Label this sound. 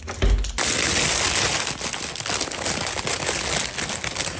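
plastic bag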